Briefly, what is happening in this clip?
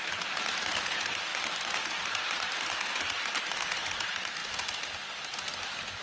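HO-scale model train running on KATO Unitrack, its wheels and running gear making a dense, rapid clatter much like rain.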